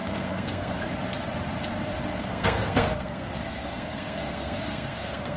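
Brussels sprouts and bacon sizzling in a frying pan over a steady background hum. About two and a half seconds in, the wooden spoon knocks twice against the pan as it is set down in it.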